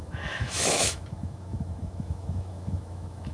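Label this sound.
sniffing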